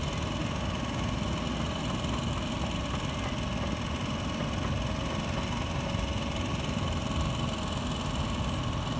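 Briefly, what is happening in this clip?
Steady engine noise of idling street traffic.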